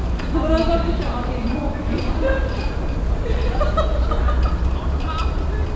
cologne, judengasse, fahnen im wind
abends vor dem kölner rathaus, fahnen flattern im wind, schritte und stimmen flanierender altstadtbesucher
soundmap nrw:
projekt :resonanzen - social ambiences/ listen to the people - in & outdoor
judengasse, vor dem rathaus, September 2008